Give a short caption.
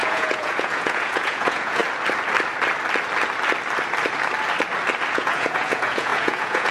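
Audience applauding steadily, a dense patter of many people clapping.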